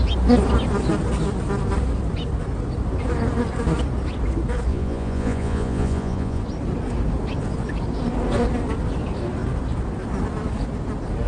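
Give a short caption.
Blowflies buzzing, many short buzzes overlapping into a continuous drone.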